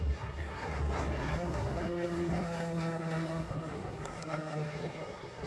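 Embraer A-29 Super Tucano's turboprop engine and propeller at high power during takeoff and a low pass: a loud, steady propeller drone with a low hum and a higher tone over rushing engine noise.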